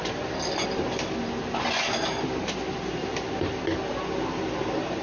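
Kitchen mixing sounds: a wire whisk and bowls clinking lightly as liquid ingredients are poured into flour and cocoa and stirred in. There is a short rushing scrape about two seconds in, and two sharp knocks of utensil on bowl a little after three and a half seconds.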